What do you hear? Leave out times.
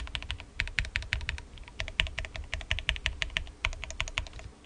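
Typing on a Megalodon Volador 75 gasket-mount mechanical keyboard.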